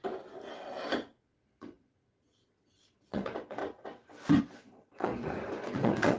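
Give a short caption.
Clattering and scraping as a Philips air fryer's basket and lid are handled and the basket is slid back into the machine.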